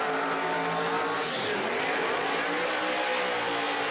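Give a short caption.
Drag-race Ford Mustang's engine held at high revs through a burnout, rear tire spinning in smoke with some tire squeal.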